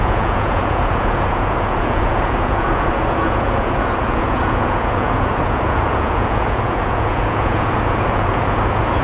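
DF200 diesel-electric freight locomotive running as it slowly approaches, hauling oil tank wagons: a steady low engine rumble.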